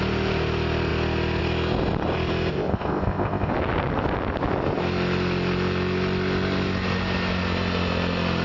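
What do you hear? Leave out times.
Honda Innova 125 cc single-cylinder four-stroke engine running under way on a heavily laden step-through motorcycle, its note holding steady for stretches and shifting in pitch as the speed changes.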